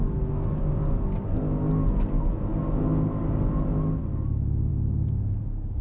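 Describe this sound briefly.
Porsche Cayenne Turbo's twin-turbo V8, heard from inside the cabin, accelerating hard: its pitch climbs, drops back at a gear change and climbs again.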